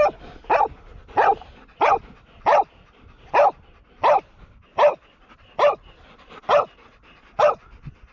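A dog barking over and over at a steady pace, about a dozen alike barks, roughly three every two seconds.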